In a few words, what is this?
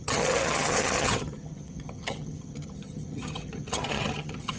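sewing machine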